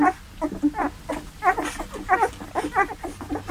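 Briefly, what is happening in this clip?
Newborn Bernese mountain dog puppies squeaking while they nurse.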